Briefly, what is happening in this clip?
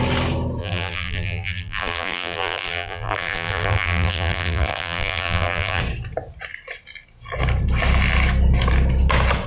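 A sheet of paper being folded and creased by hand: irregular rustling and crinkling with sharp crackles as the folds are pressed flat. A low background hum comes and goes.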